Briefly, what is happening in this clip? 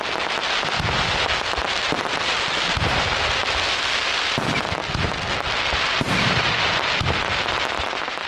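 Professional aerial firework shells bursting one after another.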